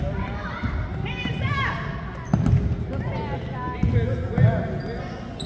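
A basketball bouncing a few times on a hardwood gym floor, each bounce a sharp thud, under shouting voices of players and spectators that echo in the gym.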